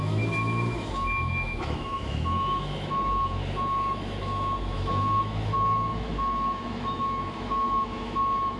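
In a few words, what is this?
reversing alarm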